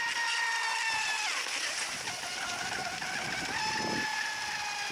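High-pitched whine of an RC fibreglass mono speed boat's Surpass Rocket 3670 2280kv brushless motor at high throttle as the boat makes a pass, loudest about a second in. The pitch drops about one and a half seconds in, and the whine comes back up near four seconds.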